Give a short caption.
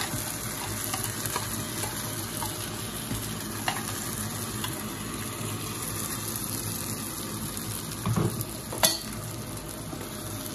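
Butter chicken gravy sizzling steadily in a kadai as thick ground paste is scraped in from a steel bowl and stirred, with a few knocks of bowl and ladle against the pan.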